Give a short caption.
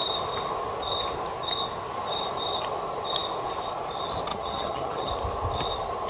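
Tropical forest insects calling.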